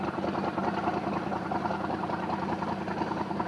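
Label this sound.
motorboat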